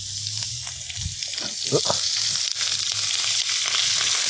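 Crumbled mam wua (Isan fermented beef sausage) sizzling in hot oil in a wok as handfuls are dropped in, the sizzle growing louder over the first couple of seconds as more meat goes in.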